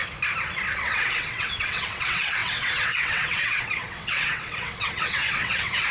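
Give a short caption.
A flock of jackdaws calling without pause.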